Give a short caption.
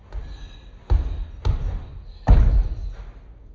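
Punches and other strikes landing on an Everlast PowerCore heavy bag.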